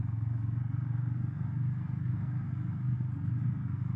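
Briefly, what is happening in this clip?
KTM 390 Duke's single-cylinder engine running steadily under way.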